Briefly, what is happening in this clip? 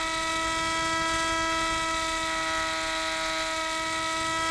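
Onboard sound of a Spyhawk FPV model plane's electric motor and propeller in flight: a steady whine with wind rush.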